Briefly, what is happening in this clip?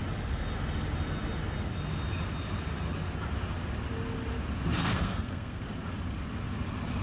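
Mack front-loader garbage truck running.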